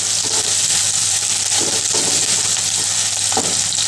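Chopped onions sizzling in hot oil in a non-stick pan while they sauté, with a spatula stirring them in a few short scraping strokes.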